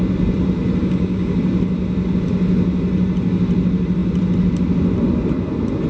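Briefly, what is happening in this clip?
Cabin noise of a taxiing Boeing 737-800.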